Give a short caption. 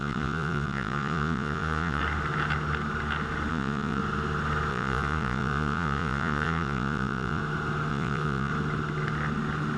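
Light aircraft's piston engine and propeller running steadily in flight, a loud even drone heard from inside the cockpit.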